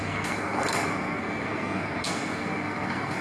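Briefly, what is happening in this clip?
Book sewing machine running.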